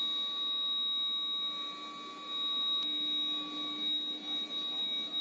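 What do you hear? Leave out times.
Induction hardening furnace line running: a steady electrical whine made of several held high and mid tones over machine noise, typical of the induction heating power supply and coils at work.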